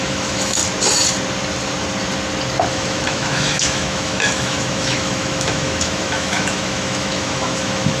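Close-up eating sounds of a person chewing pancit canton noodles and a fried egg: a handful of short soft clicks and smacks, spaced irregularly, over a faint steady hum.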